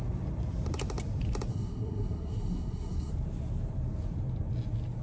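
Low road and engine rumble inside a moving car, with short bursts of rapid clicking rattle from a loose camera mount about half a second in and again near the end.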